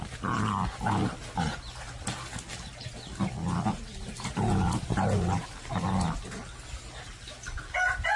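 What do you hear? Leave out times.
Pungsan dog puppies play-fighting, growling in short rough bursts.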